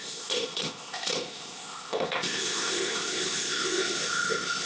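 Pneumatic brad nailer firing nails into pine trim: three sharp shots in quick succession in the first second and a half, and a weaker click a little later. After that a steady hiss.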